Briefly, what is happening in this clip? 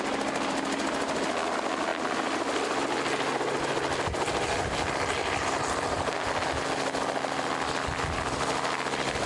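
Robinson R44 helicopter hovering low, its rotor and piston engine running steadily with a fast blade chop.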